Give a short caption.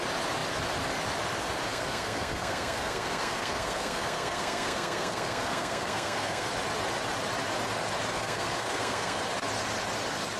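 Heavy rain falling steadily, a dense, even hiss that holds its level throughout.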